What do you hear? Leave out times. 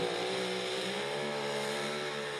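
Mini modified pulling tractor's engine revving up.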